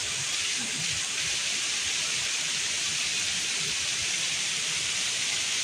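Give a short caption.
Steady rushing of river water.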